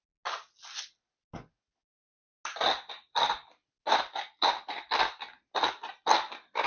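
Hand-twisted salt and pepper grinders grinding over chicken cutlets: a couple of short crunches from the salt grinder, then, after a pause, a steady run of gritty ratcheting crunches from the pepper grinder, about three a second.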